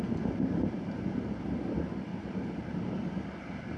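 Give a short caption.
Gusty wind buffeting the microphone: a low, unpitched rumbling noise that swells and eases irregularly.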